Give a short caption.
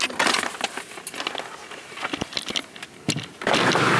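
Metal clips and buckles of a dog harness and leash jangling and clicking as they are handled, over a steady low hum.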